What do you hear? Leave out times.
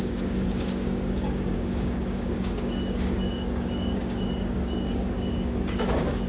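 Steady hum and rumble inside a moving electric passenger train.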